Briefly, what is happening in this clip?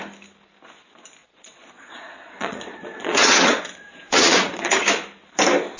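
Metal hand tools, locking pliers among them, clanking as they are pulled from a steel ammo can and set down on a concrete floor: about four loud clatters with quieter rummaging between.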